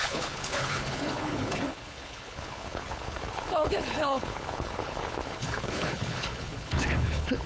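Heavy rain pouring down, with two heavy thumps about a second apart near the end.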